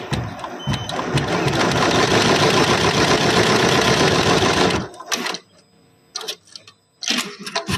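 Richpeace embroidery laser cutting machine running steadily for about four seconds as it cuts a round eyelet hole in the fabric, then stopping abruptly, followed by a few sharp mechanical clicks.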